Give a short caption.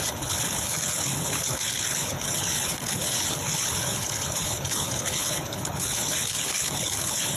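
Aluminium foil crinkling and crackling in quick irregular bursts as a foil packet is peeled open by hand, over a steady rush of flowing water.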